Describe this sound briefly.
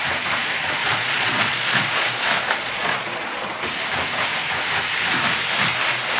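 Hornby model train running around a layout.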